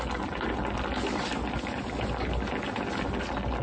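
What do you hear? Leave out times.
Miso broth with udon noodles and spinach simmering in a pan, a faint steady bubbling and crackling.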